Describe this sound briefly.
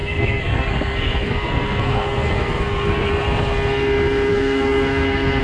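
Boat's outboard motor running steadily as the boat travels across the lake, with wind buffeting the microphone.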